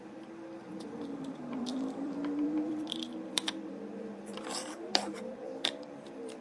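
Kitchen clatter on a wooden butcher-block cutting board: a handful of sharp clicks and knocks, mostly in the second half, as utensils and food scraps are cleared off it.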